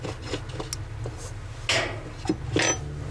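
Plastic agitator coupling being pushed onto the washing-machine transmission shaft by hand: a few light clicks, then three short scraping rubs of plastic on the shaft and tub.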